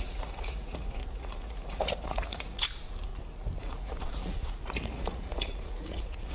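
Close-up mouth sounds of a person biting and chewing a soft-filled pastry topped with pork floss: irregular small clicks and wet chewing noises over a low steady hum.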